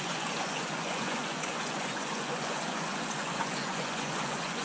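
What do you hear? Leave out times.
Small stream running steadily: an even rush of shallow flowing water.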